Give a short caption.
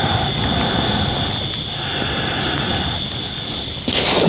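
Crickets and other night insects trilling steadily on several high pitches.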